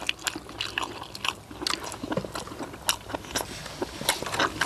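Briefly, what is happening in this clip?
Close eating sounds: chewing and mouth smacks with small clicks of spoons against metal bowls, from people eating stir-fried webfoot octopus.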